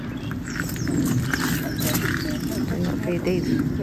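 Indistinct background chatter of several people's voices, steady throughout, with no clear words.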